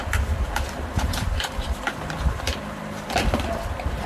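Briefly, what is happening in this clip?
Handling noise: irregular light clicks and taps with low bumps, as a small unboxed item and its packaging are handled.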